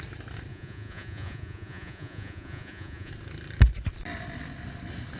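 Dirt bike engine idling with a steady low rumble. About three and a half seconds in there is a sharp, loud knock, followed by a smaller one just after.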